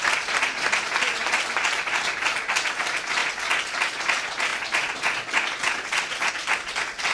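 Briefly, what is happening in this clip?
Audience applauding.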